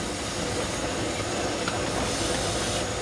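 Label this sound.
steam locomotive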